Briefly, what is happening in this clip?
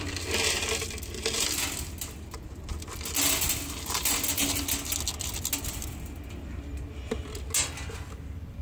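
Clear plastic jar knocked and shaken against a tabletop to tip grasshoppers out.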